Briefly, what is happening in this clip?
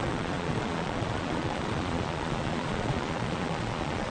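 Waterfall falling into a rocky pool, a steady, even rush of water.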